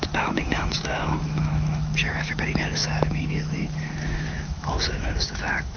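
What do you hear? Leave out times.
A man whispering close to the microphone, over a low steady hum.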